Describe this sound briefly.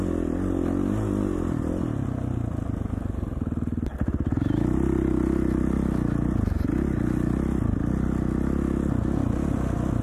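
KTM 450 dirt bike's single-cylinder four-stroke engine running under way, the revs rising and falling with the throttle.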